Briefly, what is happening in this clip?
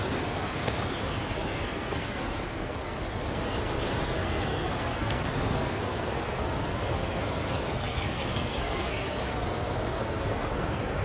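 Outdoor woodland ambience: a steady, even hiss of background noise with faint, scattered bird chirps and a few small, sharp clicks.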